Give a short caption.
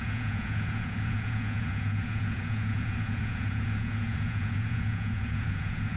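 Steady drone of a road vehicle driving along a wet road.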